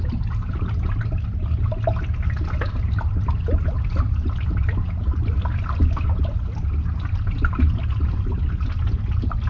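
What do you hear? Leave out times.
Water trickling as it drains through a pipe over a steady low pump hum.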